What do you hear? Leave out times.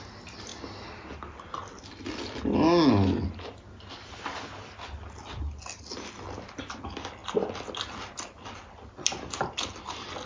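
Close-up chewing and crunching of pani puri, the crisp fried puri shells breaking in the mouth as many small irregular crunches.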